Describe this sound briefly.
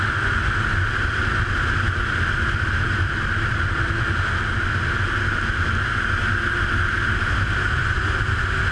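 A 2014 Ski-Doo Renegade snowmobile's 900 ACE three-cylinder four-stroke engine and track running steadily while the sled travels along a snow trail, heard close up from the handlebars.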